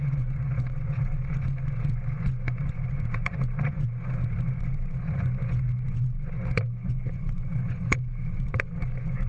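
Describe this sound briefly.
Steady low rumble of a dual-suspension mountain bike's rear tyre rolling over tarmac and concrete path, picked up through a camera mounted on the bike's rear, with scattered small knocks and rattles from bumps.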